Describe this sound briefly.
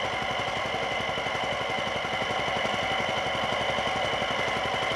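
An engine running steadily.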